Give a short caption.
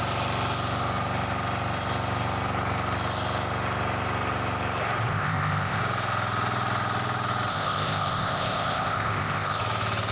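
Small stationary engine running steadily as it drives a centrifugal water pump, with water gushing and splashing from the pump's discharge pipe.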